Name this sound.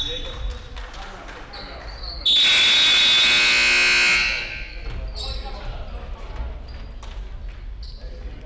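scoreboard horn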